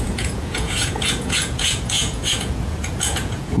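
AR-15 receiver extension (buffer) tube being turned by hand into the lower receiver's threads, making a string of light metallic clicks and scrapes, about three a second.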